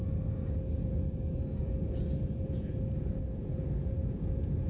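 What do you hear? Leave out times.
Airbus A320 cabin noise in flight: the steady deep rumble of the engines and rushing air heard from a window seat, with a steady hum-tone running through it.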